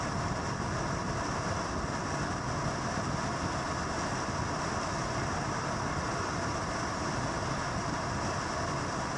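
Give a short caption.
Steady, unbroken vehicle drone at one even level and pitch, with no change or break.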